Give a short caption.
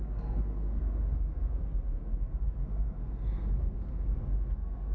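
Steady low rumble of engine and road noise inside a motorhome's cab while it drives along a street.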